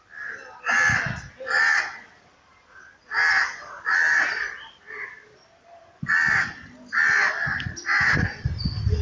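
Crow cawing repeatedly, with about seven harsh caws that mostly come in pairs. A low rumble comes in under them near the end.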